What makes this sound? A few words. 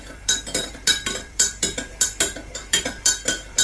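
spoon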